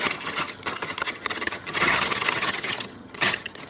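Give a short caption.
Packaging of a box of Krusteaz cornbread mix being opened by hand: crinkling and tearing in several spells.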